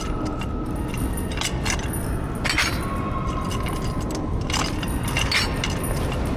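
Metal shackles clinking and rattling as a bound prisoner tugs at her restraints: a string of sharp metallic clinks, the loudest about two and a half seconds in and again near the end.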